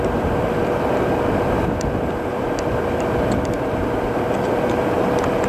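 Steady rushing wind noise on a rain-soaked, muffled microphone, with a constant low hum underneath and a few faint ticks.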